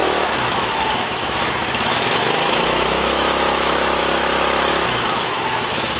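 GY6 150cc single-cylinder four-stroke engine of a Yerf-Dog go-kart running on a newly fitted carburetor, the revs held up for a couple of seconds and dropping back about four and a half seconds in. It runs smoothly, a purr, now that the new carburetor is on.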